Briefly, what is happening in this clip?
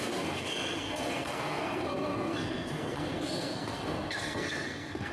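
Badminton rally.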